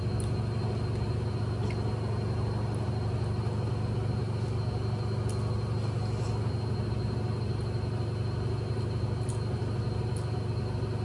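A steady low hum under an even background noise, with a few faint clicks scattered through it.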